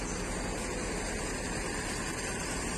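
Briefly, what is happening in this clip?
A bus's diesel engine running steadily, a low even hum under a wash of engine and terminal noise.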